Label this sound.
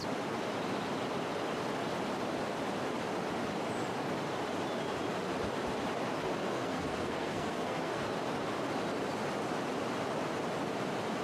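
weir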